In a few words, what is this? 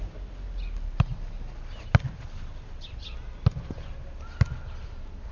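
volleyball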